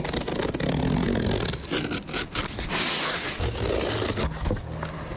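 Packing tape being ripped off a sealed cardboard shipping box and its flaps pulled open: scraping and tearing with cardboard rustle and small knocks, the longest, loudest tear coming a little past the middle.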